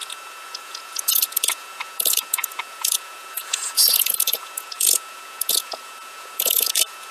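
Computer keyboard typing: irregular short bursts of key clicks with pauses between them, while commands are typed into a command prompt.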